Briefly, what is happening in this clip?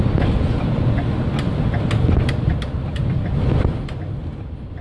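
Vehicle engine and road noise heard from inside the cab while driving.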